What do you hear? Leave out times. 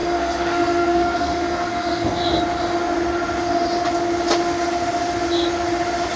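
Cab of an electric freight locomotive under way: a steady hum with two clear constant tones over a low rumble, and a few faint light clicks.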